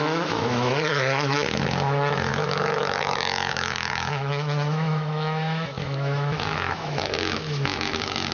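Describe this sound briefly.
Rally cars at full effort on a closed special stage: engines revving hard and climbing through the gears, the pitch dropping at each shift and coming off for braking, with some tyre squeal.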